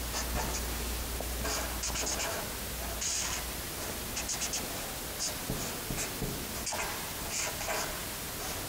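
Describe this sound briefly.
Marker pen drawing on paper: faint squeaks and scratches of short strokes, some coming in quick runs of several strokes, as a circuit diagram's lines and zigzag resistors are drawn.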